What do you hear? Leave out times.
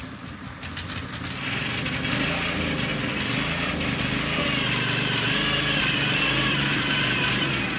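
YIKITO HD230 tiller's 7 HP four-stroke petrol engine running as its rotating tines work the soil.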